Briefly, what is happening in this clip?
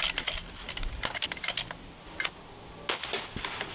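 Multi-pump air rifle firing a pellet.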